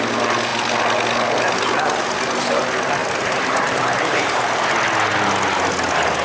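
Vought F4U Corsair flying overhead, its Pratt & Whitney R-2800 radial engine running steadily.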